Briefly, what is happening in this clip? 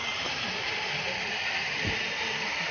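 Reversing beeper of a radio-controlled model vehicle's sound module.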